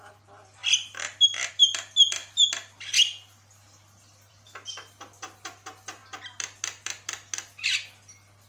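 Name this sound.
myna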